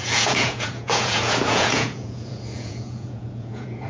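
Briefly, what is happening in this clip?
Rustling and scraping as a light plastic control box is lifted out of its packaging tray and handled.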